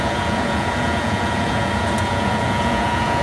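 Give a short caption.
Steady mechanical hum of a metal lathe and the shop's three-phase power running, with a constant high tone over it.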